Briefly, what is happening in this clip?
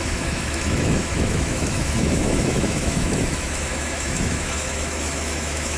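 Submerged arc welding station running on a pipe seam.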